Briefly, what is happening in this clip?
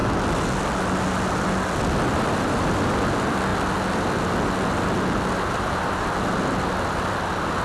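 Onboard sound of a Multiplex FunCub RC plane in flight: its electric motor and propeller give a steady drone under loud rushing wind on the camera's microphone.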